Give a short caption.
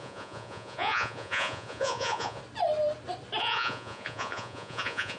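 A baby laughing: several short bursts of belly laughter with quieter gaps between them.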